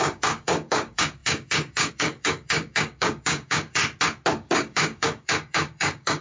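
Hammer striking rivets in the wooden planking of a dory, riveting the plank laps at the bow. The blows come in a fast, even rhythm of about four a second, each a sharp knock with a short ring.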